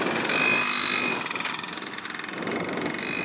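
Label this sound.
dirt bike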